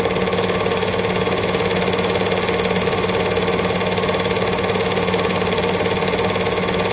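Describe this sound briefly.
Cine film projector running: a steady mechanical clatter of the film transport over a constant motor hum.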